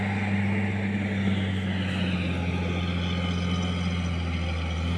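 Heavy diesel engines running steadily: a constant low hum that holds one pitch throughout.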